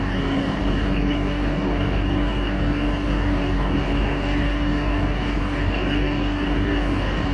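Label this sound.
excavator engine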